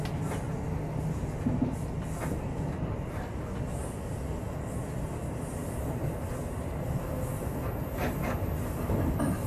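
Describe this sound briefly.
Electric commuter train accelerating, heard from inside the front car.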